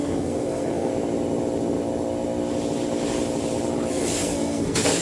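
Two-stroke chainsaw running at idle, a steady engine drone, briefly louder about four and a half seconds in.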